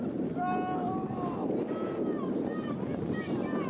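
Wind buffeting the microphone in a steady rush, with a high-pitched voice calling out several long, drawn-out shouts over it.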